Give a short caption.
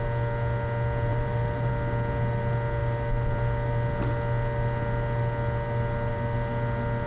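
Steady electrical hum made of several constant tones.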